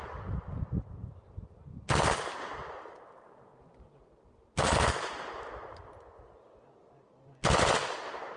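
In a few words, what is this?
gun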